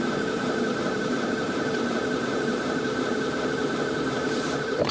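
Electric standing-desk lift motor running with a steady hum, stopping about five seconds in.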